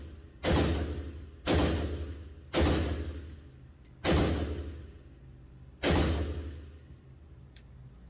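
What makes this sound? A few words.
rifle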